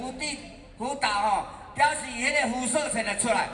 Ketagalan Boulevard, Taipei City - anti-nuclear protesters
anti-nuclear protesters, spech, Sony PCM D50 + Soundman OKM II
中正區 (Zhongzheng), 台北市 (Taipei City), 中華民國, 19 May